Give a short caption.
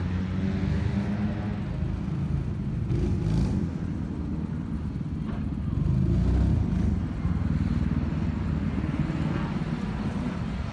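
Honda CRF150 supermoto's single-cylinder four-stroke engine revving up and down through the gears as the bike laps the circuit.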